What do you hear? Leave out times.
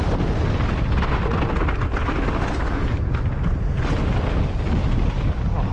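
Wind buffeting the microphone over the rattle and tyre noise of a downhill mountain bike ridden fast down a trail.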